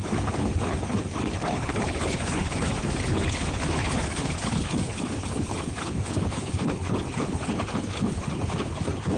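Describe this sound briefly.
A jaw crusher running and breaking rocks: a dense, continuous crackle of stone cracking and grinding over the machine's steady rumble.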